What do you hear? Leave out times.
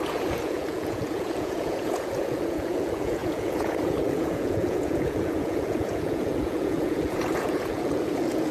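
Shallow sea water washing and lapping over a rocky reef flat, with wind blowing on the microphone.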